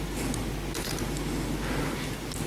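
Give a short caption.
A few scattered laptop keystrokes.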